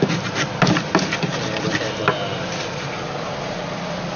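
Three sharp knocks of a stone pestle against a clay sambal mortar in the first two and a half seconds, then a steady buzzing hum.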